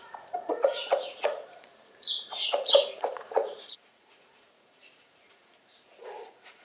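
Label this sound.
chicken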